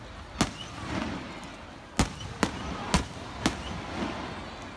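Aerial firework shells bursting overhead: about six sharp bangs at irregular gaps, with crowd noise between them.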